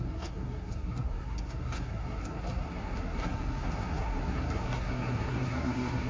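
Truck engine idling with a steady low hum, with a few sharp clicks in the first half and a faint steady higher tone joining about four seconds in.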